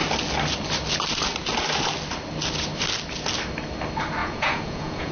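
A cat batting and pouncing at a dangling string toy: a quick run of soft taps and rustles, loudest about a second in, then a few scattered taps.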